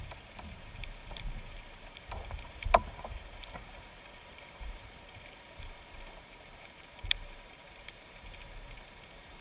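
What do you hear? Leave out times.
Boat motor heard underwater.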